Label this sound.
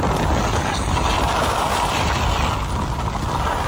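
skis on snow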